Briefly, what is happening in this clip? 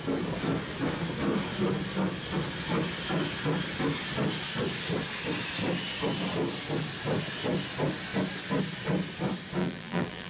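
A train rolling slowly along the track, its wheels and carriage rumbling.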